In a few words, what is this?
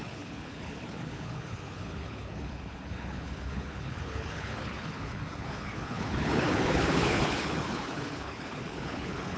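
roller coaster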